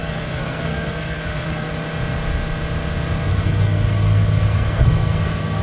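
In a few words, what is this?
motor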